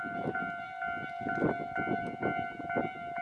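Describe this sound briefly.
Japanese railway level-crossing warning bell ringing continuously, with a steady ringing tone, over the knocking and rumbling of a passing train's wheels on the rails.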